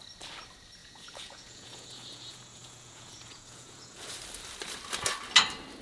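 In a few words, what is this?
footsteps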